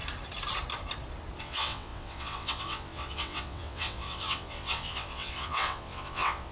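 Engine oil dipstick being pushed down into its tube and pulled back out, giving about a dozen light, sharp clicks and scrapes spread over several seconds. The loudest click comes about one and a half seconds in.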